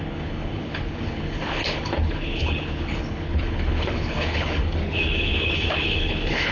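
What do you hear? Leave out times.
Handling noise as a network cable is plugged into a laptop: scattered light clicks and knocks over a steady low hum.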